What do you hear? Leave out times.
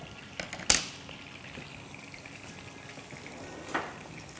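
Coated chicken pieces frying in oil in a nonstick pan, a steady sizzle, broken by a few sharp clicks of metal tongs against the pan.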